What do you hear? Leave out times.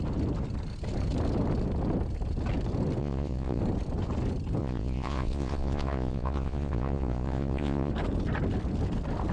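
Mountain bike riding down a rough trail: steady wind rush on the camera microphone, with the bike clattering and knocking over bumps throughout.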